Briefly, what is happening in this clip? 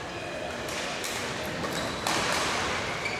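Badminton hall sounds: shoes squeaking briefly on the court floor and several sharp racket hits echoing in the large hall, with voices in the background.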